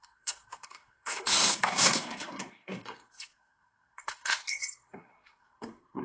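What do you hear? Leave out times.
Metal clicks, clacks and rattles of wheelchair tie-down hooks and strap buckles as a wheelchair is strapped down in the back of a van.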